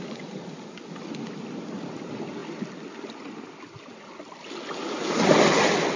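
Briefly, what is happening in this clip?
Ocean surf breaking and washing in as a steady rush that swells with each wave and ebbs between them, about six surges in half a minute.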